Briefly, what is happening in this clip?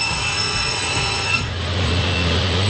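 Table saw running with a steady motor hum while its blade rips MDF, cutting in three stretches with a high whine over the hum.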